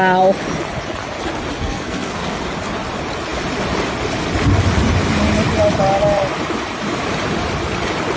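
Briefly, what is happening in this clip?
Sea washing against a rocky shoreline, a steady rush of surf.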